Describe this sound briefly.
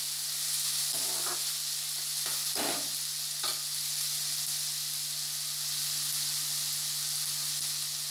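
Cut flat beans (chikkudukaya) sizzling in hot oil in a steel pan, with a steady frying hiss.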